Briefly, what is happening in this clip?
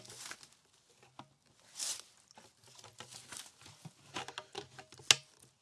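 Plastic knocks and clicks as the lid of a five-gallon plastic sap bucket is worked loose with a lid tool.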